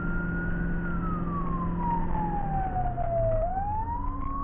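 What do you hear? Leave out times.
Fire engine siren wailing.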